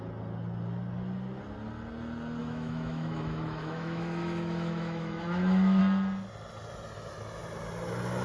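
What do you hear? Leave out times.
The DA-100 100 cc two-stroke petrol engine of a large-scale RC Cessna running in flight, its pitch rising and falling.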